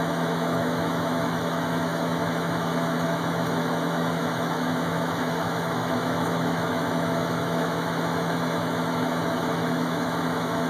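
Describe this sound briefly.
A faint, steady low hum over a soft hiss, unchanging throughout, with no distinct calls or knocks.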